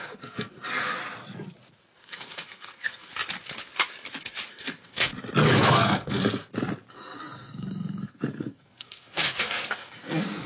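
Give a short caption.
Black panther snarling and roaring in a string of harsh bursts.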